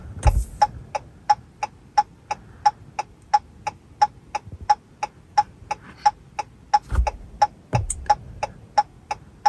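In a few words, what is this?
hazard flasher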